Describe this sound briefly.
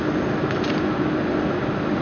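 Steady hum and noise of machinery running, with a low steady tone and a few faint clicks.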